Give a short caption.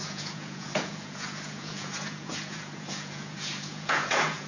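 A faint steady low hum with scattered light clicks and taps.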